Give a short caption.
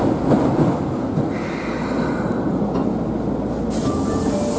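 Osaka Metro Yotsubashi Line subway train running into its terminus, a steady rumble with wheel noise on the rails.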